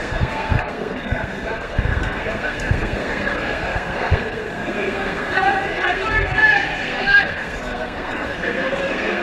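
Crowd chatter and overlapping indistinct voices in a large gym hall, with a few low thuds.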